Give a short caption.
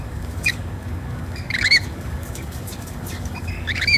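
Rainbow lorikeets giving short, scattered chirps and screeches while feeding.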